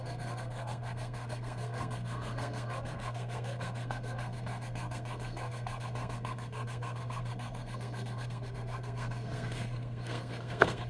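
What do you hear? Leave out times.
Colored pencil scratching and rubbing on coloring-book paper in steady shading strokes, over a steady low hum.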